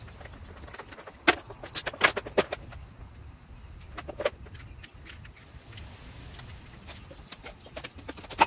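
Metallic clinks and clicks of hand tools and metal parts being handled while working on a scooter's front fork and brake. A burst of sharp clinks comes about one to two seconds in, with single clicks about four and eight seconds in.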